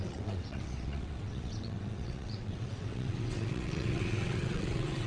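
Steady low background rumble with a motor-like drone swelling through the middle, and a sharp click near the end.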